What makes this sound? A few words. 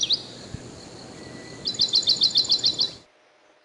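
bird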